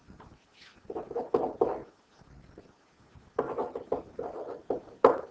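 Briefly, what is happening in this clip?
Pen stylus tapping and scratching on a writing tablet as words are handwritten: quick runs of small knocks and scrapes, in three bursts with short pauses between.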